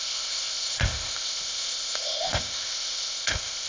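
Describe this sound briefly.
Steady chirring of insects.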